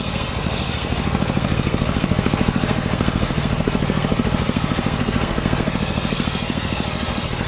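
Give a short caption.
Homemade circular saw bench ripping jackfruit timber: its drive runs steadily while the large toothed blade cuts through the wood. The higher cutting noise swells louder in two stretches as lengths are fed through.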